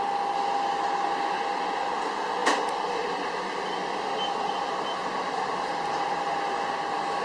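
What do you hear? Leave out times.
Steady whir of commercial kitchen equipment running, fans and refrigeration, with a constant mid-pitched hum tone.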